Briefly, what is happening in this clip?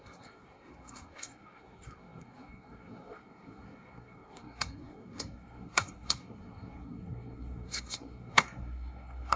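Scattered sharp clicks and taps of hands and a screwdriver working on a stripped laptop's plastic chassis and motherboard.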